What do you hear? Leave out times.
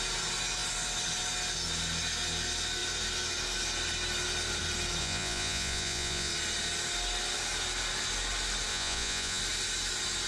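Corded circular saw running and cutting through 3/8-inch plywood, a steady high motor whine mixed with the noise of the blade in the wood.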